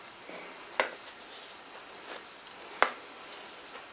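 Wooden spatula scraping and knocking against the neck of a large plastic jar as thick, partly set honey is pushed out into a plastic tub: faint scraping with a few small clicks, the two sharpest about a second in and about three seconds in.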